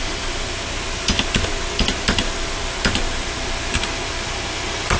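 Computer keyboard keys pressed a handful of times at irregular intervals, as short separate clicks, the loudest one near the end.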